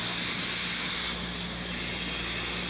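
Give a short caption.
Launch-pad ambience of a fuelled Falcon 9 during propellant loading: a steady rumble and hiss from the vehicle venting oxygen gas, over a constant low hum.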